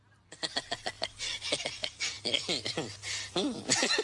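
Laughter: a quick run of short laughs with pitch sliding up and down, starting about half a second in.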